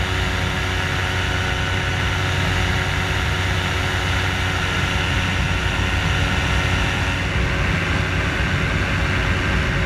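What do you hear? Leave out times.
Engine and propeller of a flex-wing float trike (amphibious microlight) running steadily in level flight, a continuous droning hum with a constant hiss over it.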